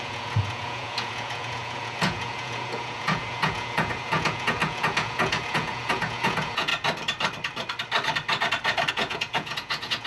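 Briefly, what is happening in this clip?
Wood lathe running while a bowl gouge cuts a spinning cherry bowl blank. There is a steady low motor hum under a rapid, dry chatter of the tool against the wood.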